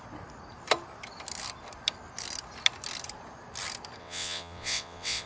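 Hand socket ratchet clicking in a run of short, quick strokes as it turns a 12 mm bolt on a motorcycle's foot-peg mount. A single sharp click about a second in is the loudest sound.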